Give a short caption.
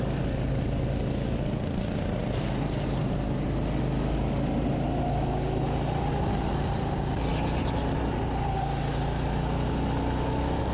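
Go-kart engine running at speed on a track, heard from the driver's seat: a loud, steady drone whose pitch wavers slightly as the kart goes through the corners.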